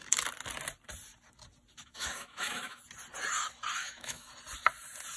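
A hardcover picture book being opened and its pages turned by hand: uneven rustling and crinkling of paper and cover in several stretches, with one sharp tap about four and a half seconds in.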